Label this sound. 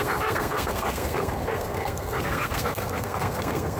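dog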